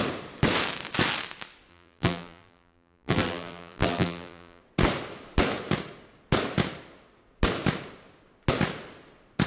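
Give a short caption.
A 100-shot consumer firework cake firing shot after shot.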